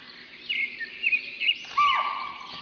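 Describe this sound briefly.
Forest birds calling.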